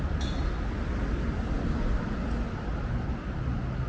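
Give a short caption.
Urban street traffic.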